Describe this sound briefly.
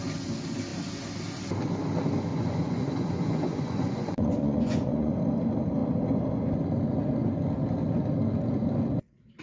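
Electric table-top wet grinder running: its stone rollers churn soaked rice, urad dal and finger millet into idli batter in a steady, dense rush of sound.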